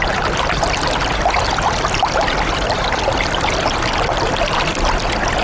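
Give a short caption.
Water trickling and flowing steadily, a continuous babble of small splashes and drips.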